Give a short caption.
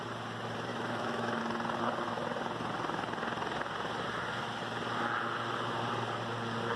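Sikorsky S-76 helicopter's turbine engines and rotor running at take-off power as it lifts off and climbs away overhead: a loud, steady turbine whine over rotor thrum.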